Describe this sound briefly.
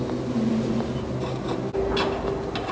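Scattered metallic clicks of a spanner working the clutch linkage adjuster nut as it is tightened, over a faint, slowly wavering low tone.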